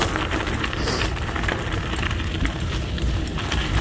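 Tyres rolling over a sandy gravel road, a steady crunch of grit full of small crackles and ticks, with wind rumbling on the microphone.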